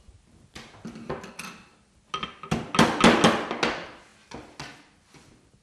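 A metal organ-pipe mandrel clinks with a short ring as it is lifted from a rack of mandrels. Then come a run of knocks and rattles as the mandrel is laid on a wooden bench and a soft tin-lead sheet is pressed and rolled around it, densest about two and a half to three and a half seconds in.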